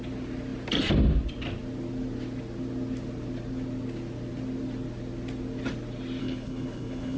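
A door thumping shut about a second in, over a steady low hum in the room, followed by a few faint light ticks.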